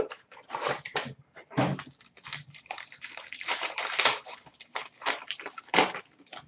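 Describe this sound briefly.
Plastic wrappers of hockey card packs being torn open and crumpled by hand: an irregular run of crinkling and tearing.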